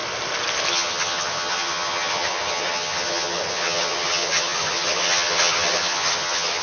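25 HP two-stroke Mercury outboard driving an inflatable tunnel-hull speed boat at speed: a faint engine drone under a steady hiss of water and spray, growing louder near the end.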